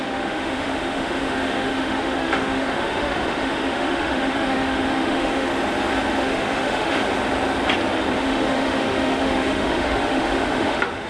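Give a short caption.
Refrigerator compressor running with a steady mechanical hum, with a few light clicks.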